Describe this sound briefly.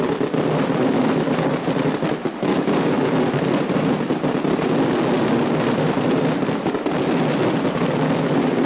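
Fireworks display going off in a dense, unbroken barrage: countless bangs and crackles merge into a continuous rumble with hardly a pause, picked up on a camcorder's microphone.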